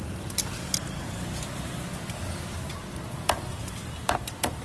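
Cleaver chopping grilled meat on a metal griddle, with tongs clinking: a handful of irregular sharp knocks, the loudest in the second half, over a steady low rumble.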